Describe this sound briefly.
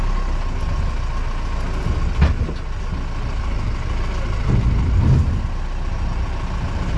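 Off-road jeep running under load with a steady low rumble as it jolts along a rough, narrow dirt track.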